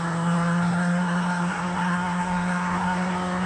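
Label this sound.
blender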